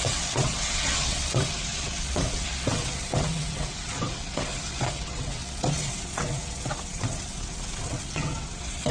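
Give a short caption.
Metal spoon stirring tomatoes and ground spices frying in oil in a stainless steel pot: a steady sizzle under frequent sharp clinks and scrapes of the spoon against the pot.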